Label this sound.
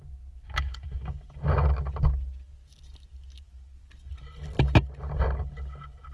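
paintball gun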